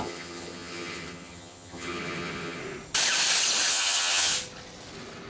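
Compressed air hissing out of a PCP airgun regulator test rig fed from an air cylinder, as the rig is bled down after the leak test. A softer hiss comes about one and a half seconds in, then a loud hiss lasts about a second and a half and cuts off sharply.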